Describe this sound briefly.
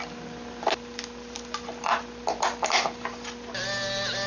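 A few sharp clicks and snaps of hand tools working wire.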